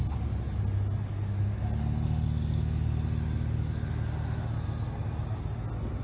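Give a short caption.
Four-wheel-drive vehicle driving on the island's sand tracks: steady engine and road rumble.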